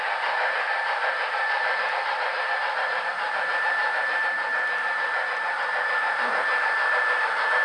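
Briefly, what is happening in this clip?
Model train running on the layout.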